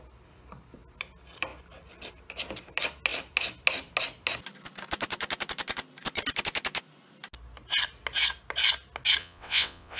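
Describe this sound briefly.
A card scraper being drawn over a wooden saw handle to strip its old lacquer.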